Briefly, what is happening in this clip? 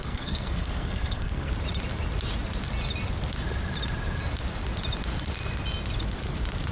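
Small wood fire crackling in a hearth.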